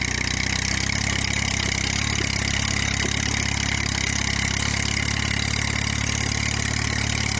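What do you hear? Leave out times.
The four-cylinder engine of a 1946 Case VAC tractor running steadily as the tractor drives along.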